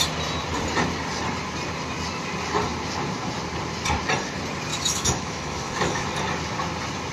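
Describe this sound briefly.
Volvo 480 tracked excavator's diesel engine running steadily under working load, with several sharp knocks and scrapes of the steel bucket against broken marble.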